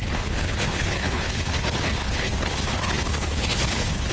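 Covered grain hopper cars of a freight train rolling past close by: a loud, steady rumble of steel wheels on rail.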